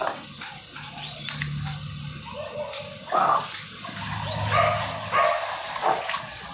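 Kittens at play: scattered short scuffling and rustling, busier in the second half, with a sharp tap about one and a half seconds in and a louder one near the end.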